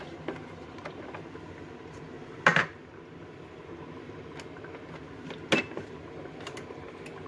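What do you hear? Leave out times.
A Thermomix's lid clatters and knocks as it is fitted and locked onto the stainless-steel mixing bowl, after a quick run of short beeps.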